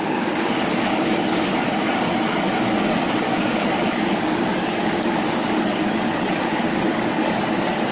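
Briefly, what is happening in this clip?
Steady rushing noise like a running fan or kitchen appliance.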